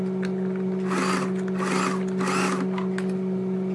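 Singer electric sewing machine running, a steady hum as it stitches bias binding onto a blouse neckline.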